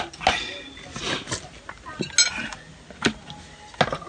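Cutlery and dishes clinking: two loud sharp clinks right at the start, then three scattered single clinks, one with a brief ring.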